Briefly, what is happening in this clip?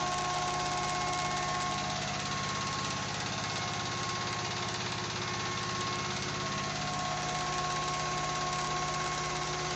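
A 25 HP Petter-type stationary diesel engine running at full speed and driving an atta chakki (stone flour mill) by belt: a loud, steady mechanical drone with a constant whine over the noise of the mill grinding.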